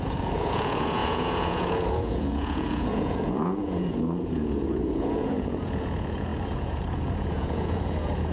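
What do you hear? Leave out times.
Small two-stroke engine of a gas stand-up scooter running while riding, its pitch rising and falling as the throttle is opened and eased off.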